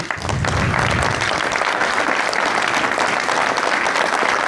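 Audience applauding: dense clapping that builds over the first second, then holds steady.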